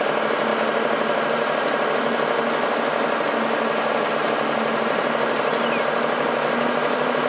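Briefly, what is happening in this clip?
Locomotive cab noise while running.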